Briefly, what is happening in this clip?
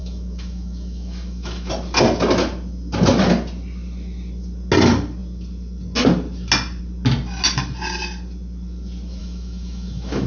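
Kitchen cupboard doors and cookware being handled: a string of separate knocks and clatters, about a dozen, with short quiet gaps between them.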